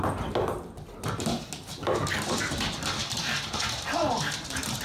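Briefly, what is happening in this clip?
A French bulldog playing rough, making short vocal sounds, with its claws clicking and scrabbling on a wooden floor as its paws slip.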